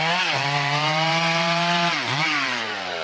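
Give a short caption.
Stihl MS 382 72 cc two-stroke chainsaw with a 52 cm bar and a new chain.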